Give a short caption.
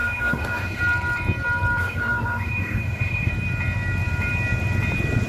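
Level crossing alarm bells ringing steadily.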